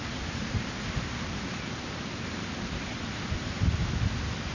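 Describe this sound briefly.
Steady rushing of river water.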